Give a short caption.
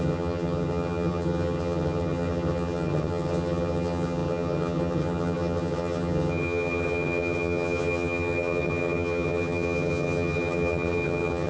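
Dexter T900 commercial front-load washer running with its drum spinning: a steady low mechanical rumble.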